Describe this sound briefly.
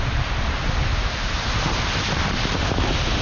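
Seljalandsfoss waterfall close up, a dense steady rush of falling water and spray, with heavy wind buffeting on the microphone as the spray drives across it.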